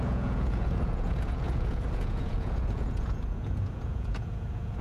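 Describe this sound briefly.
Porsche 911 flat-six engine under way, heard from inside the car: its note rises and falls as it pulls and shifts.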